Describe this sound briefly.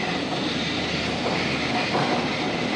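A car drives past.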